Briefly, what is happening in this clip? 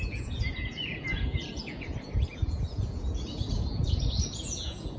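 Several songbirds singing and chirping in quick, overlapping phrases, over a low, uneven rumble.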